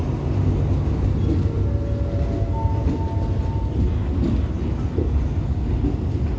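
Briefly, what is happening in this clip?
Diesel locomotive and passenger coaches of a commuter train rolling into the station alongside the platform. The locomotive's engine makes a steady low hum.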